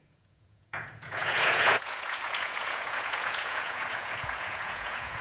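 Theatre audience breaking into applause about a second in, loudest at first, then steady clapping.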